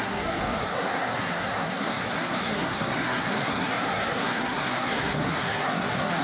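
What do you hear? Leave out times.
Heavy rain pouring down in a downpour, a dense, steady hiss with no letup.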